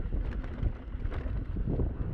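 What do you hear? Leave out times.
Wind buffeting a GoPro's microphone as a mountain bike rides down a dirt trail: a heavy, steady low rumble broken by scattered knocks and rattles from the bike over the ground.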